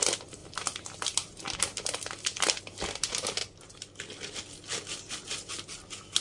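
Plastic bag of shredded cheese crinkling and rustling in irregular crackles as it is handled and shaken out over the dish.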